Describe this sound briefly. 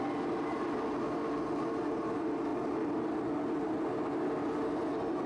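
Loud, steady wall of droning noise from a live experimental noise performance: sustained low-middle tones under a dense hiss.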